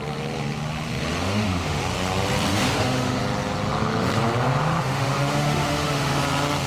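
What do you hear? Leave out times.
Several demolition derby compact-car engines revving together, their pitches rising and falling over and over as the cars drive and ram.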